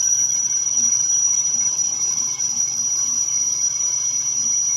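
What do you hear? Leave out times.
Bench metal lathe running with a steady high whine while a carbide-insert tool cuts a spinning aluminum workpiece.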